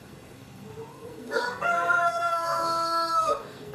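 A rooster crowing once, a pitched call of about two seconds that starts about one and a half seconds in.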